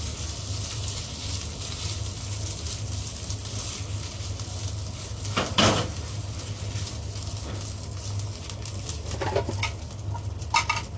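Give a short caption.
Egg fried rice sizzling in a nonstick frying pan on a gas burner over a steady low hum. A silicone spatula scrapes and knocks against the pan several times as the rice is stir-fried.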